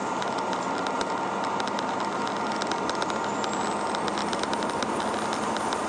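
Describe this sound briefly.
Western Star quad-axle tipper truck on the move: a steady, loud rush of engine and wind noise picked up on the cab roof.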